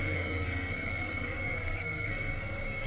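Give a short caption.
Volvo L70 wheel loader's diesel engine running under load, heard from inside the cab, swelling in repeated surges as the loader pushes snow. A steady high whine runs underneath.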